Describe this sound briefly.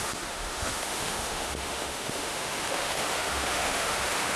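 Small waterfall splashing down over rocks.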